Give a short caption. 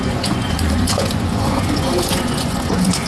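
Meat and gravy poured from a metal pressure cooker into a pot of cooked cracked wheat: wet squelches and plops, with several sharp knocks scattered through, over a steady low hum.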